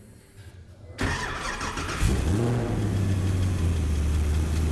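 Supercharged LS3 V8 (6.2-litre GM small-block with an LSA supercharger) cranking and firing up about a second in, its revs flaring briefly, then settling into a steady idle.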